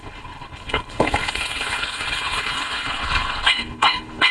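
A steady hiss for about two seconds, then several sharp, ringing metal clanks near the end as a steel rod and tongs knock a freshly cast copper-tin ingot in its steel ingot mold.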